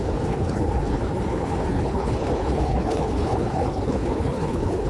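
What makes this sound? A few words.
wind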